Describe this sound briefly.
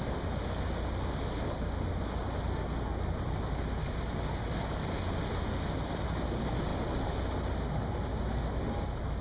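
Steady rush of wind and water from a boat under way, with wind buffeting the microphone.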